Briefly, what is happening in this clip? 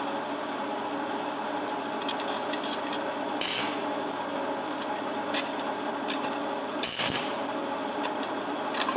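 Stick-welding arc burning a 7018 rod at about 155 amps: a steady buzzing crackle over the welder's hum, with scattered sharp pops.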